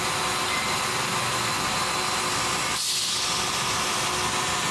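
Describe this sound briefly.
Steady drone of a running PVC profile extrusion line, extruders and their barrel cooling fans.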